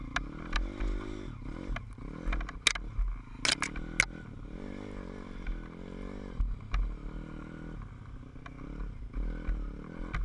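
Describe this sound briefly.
SSR150 pit bike's four-stroke single-cylinder engine running under the rider, its pitch rising and falling again and again as the throttle is worked.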